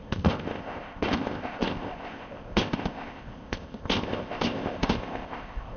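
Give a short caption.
Fireworks bursting overhead.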